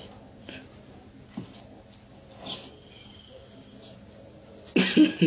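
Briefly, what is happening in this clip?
An insect chirping in a fast, even, steady pulse.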